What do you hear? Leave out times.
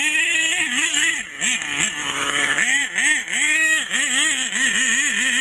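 HPI Savage 4.6 monster truck's small two-stroke nitro engine, a high buzzing note.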